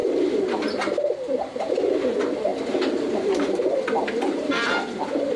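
Many domestic pigeons cooing continuously in a loft of wire cages, with a few sharp clicks and a louder rattle about five seconds in from a cage door and its latch being handled.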